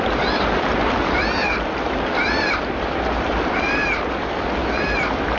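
Steady rain falling, with a bird repeating a short, arched, rising-then-falling call about once a second over it.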